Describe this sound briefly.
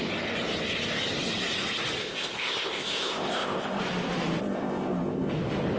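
Mirage 2000 jet fighters flying past in formation.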